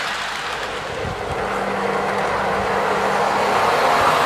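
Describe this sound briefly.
OO gauge model train, a Bachmann class 47 diesel with a rake of Mk1 coaches, running on DC with no sound chip, so only its mechanical running noise is heard: the rattle of wheels on the rails.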